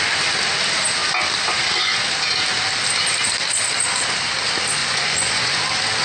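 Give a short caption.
Chicken wrapped in foil grilling over a wood fire, with a steady sizzling hiss and scattered crackles and pops from the burning wood.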